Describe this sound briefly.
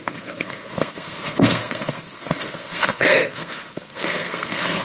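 Baseball trading cards being shuffled and handled, with a few sharp clicks.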